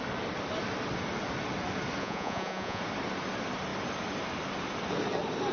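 Steady city street traffic noise, an even rush of passing vehicles with a faint low hum.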